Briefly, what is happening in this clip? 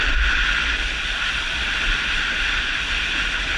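Snowboard sliding over packed snow, a steady scraping hiss, with wind buffeting the action camera's microphone as a low rumble and a few short knocks from bumps in the run.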